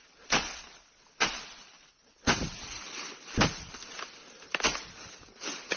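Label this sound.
footsteps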